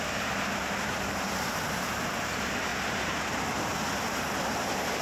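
Steady road traffic noise mixed with wind on the microphone, with a faint low engine hum; it swells slightly near the end as an oncoming car approaches.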